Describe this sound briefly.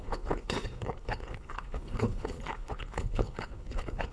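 Close-miked chewing and mouth sounds of someone eating gumbo over rice, a dense run of small clicks and squishes that keeps going without a break.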